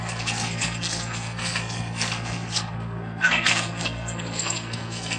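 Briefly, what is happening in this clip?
Tractor-driven post hole auger boring into hard, powder-dry soil: a steady engine drone under the gritty scraping and clatter of the bit churning the dirt. Three louder clattering knocks come through.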